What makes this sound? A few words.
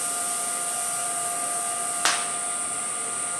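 welding arc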